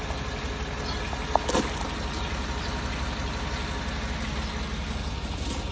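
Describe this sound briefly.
Chevrolet Tahoe's V8 engine idling steadily.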